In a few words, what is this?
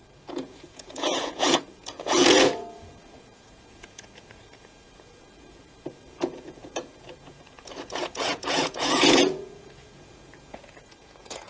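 cordless driver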